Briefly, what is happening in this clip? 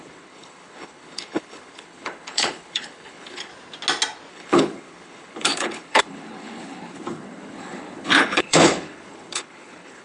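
Hand metalwork at a bench vice.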